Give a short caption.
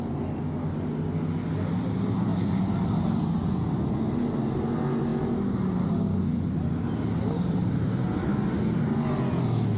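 V8 Hotstox stock car's V8 engine at race speed, its revs rising and falling over and over as it accelerates and lifts through lap after lap of a short oval.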